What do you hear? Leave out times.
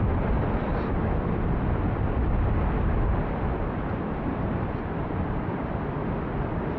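Fast river rapids rushing over rocks.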